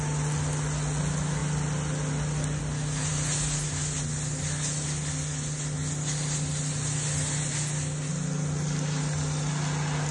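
Chilli spice paste sizzling in a frying pan as it is stirred with a spatula after dry ground spices go in, a steady hiss over a constant low hum.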